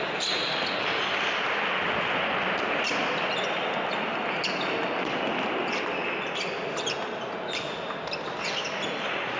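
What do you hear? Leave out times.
Table tennis balls clicking sharply off bats and tables at irregular intervals, over the steady murmur and chatter of a busy sports hall where several tables are in play.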